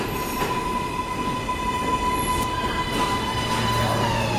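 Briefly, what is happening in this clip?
Kawasaki R143 subway train pulling into the station and braking to a stop. The wheels clack over the rail joints.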